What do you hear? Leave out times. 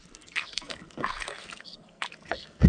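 Kayak paddle strokes in calm lake water.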